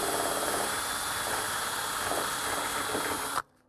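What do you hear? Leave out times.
Cordless drill spinning a small wire wheel brush against rusty sheet steel in a car's rear window channel, scrubbing off rust, with a high whine over the scraping.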